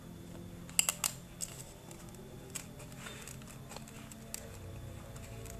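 Light plastic clicks and taps as a perforated plastic pipe filter and its round plastic cap are handled and pressed together, with a quick cluster of sharp clicks a little over half a second in and a few single clicks after.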